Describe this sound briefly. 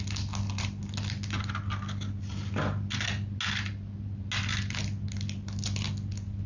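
Clear plastic blister pack being handled and turned over in the fingers: a run of irregular light clicks and crinkles.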